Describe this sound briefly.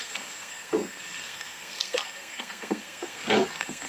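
Wooden rowing boat being rowed along a calm river.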